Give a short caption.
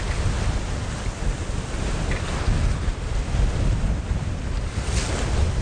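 Wind and ocean waves rushing around a sailing yacht under way in choppy open sea.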